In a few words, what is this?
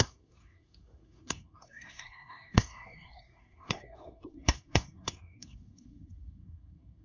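rooster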